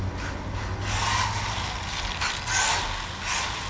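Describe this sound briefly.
Team Losi JRX2 electric RC buggy driven on a hardwood floor: its motor and gears whir in repeated spurts of throttle, with knocks and scrapes from the car.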